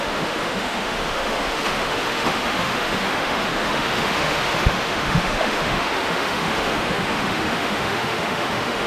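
Steady rush of spring water flowing out of the ground into a small canyon river, with one short knock about halfway through.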